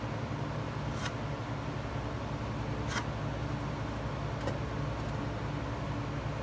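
A steady low background hum, broken by three brief scratchy strokes spread a second or two apart: a carpenter's pencil marking a wooden shelf board.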